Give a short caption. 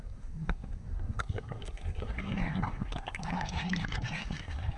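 Water rushing and gurgling around an underwater camera housing as a freediver swims up, with scattered clicks and knocks.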